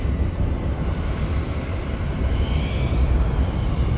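Loud, steady, deep rumble with a hiss over it, like strong wind, making up the effects soundtrack of a finished visual-effects shot. A faint whistling tone rises briefly in it a little past the middle.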